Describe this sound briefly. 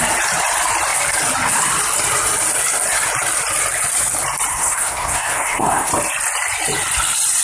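Tomato and yogurt masala sizzling in a non-stick pan with a steady hiss as a little water is added and stirred in with a spatula, thinning it into a gravy.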